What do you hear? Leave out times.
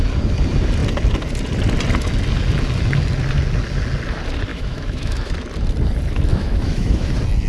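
Wind buffeting the microphone of a camera on a mountain bike rolling along a dirt singletrack, a steady low rumble with tyre noise and scattered clicks and rattles from the bike over bumps.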